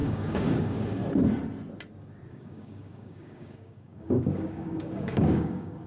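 A wooden drawer slides open and stops with a knock about a second in. A few seconds later it slides shut with another knock.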